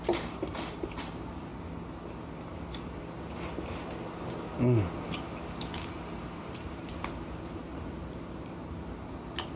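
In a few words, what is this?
crab shell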